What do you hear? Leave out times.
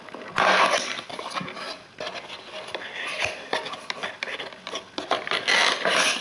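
A small cardboard box being opened by hand and a clear plastic blister pack slid out of it: rustling cardboard and plastic with scattered clicks.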